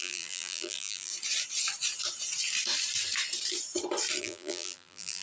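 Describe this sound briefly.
Square origami paper crinkling and rustling in faint, scattered crackles as fingers fold and crease a side flap of a flapping-bird base.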